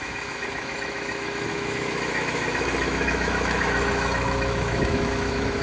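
Manitou telehandler's diesel engine idling steadily, growing louder over the first few seconds and then holding even.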